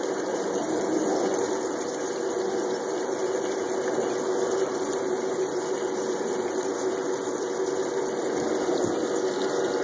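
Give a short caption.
A small water pump humming steadily, with water flowing down an aluminium sluice box.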